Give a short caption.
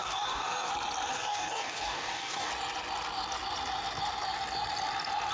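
Battery-powered toy train running on its plastic track: the small geared motor whirs steadily, with light rapid clicking and rattling from the wheels and couplings.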